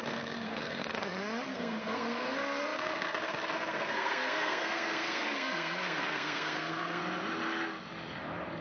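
Drag-racing cars accelerating hard down the strip, engine pitch climbing and dipping at each gear shift. The sound fades away near the end.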